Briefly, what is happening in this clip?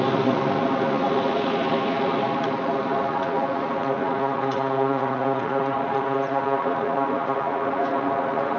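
Floatplane's piston engine and propeller at full takeoff power: a steady drone at one unchanging pitch, easing slightly as the plane runs away across the water.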